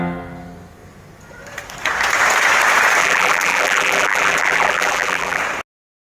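The last sung chord of a children's choir fades away, then a church congregation applauds from about one and a half seconds in. The clapping stops abruptly near the end.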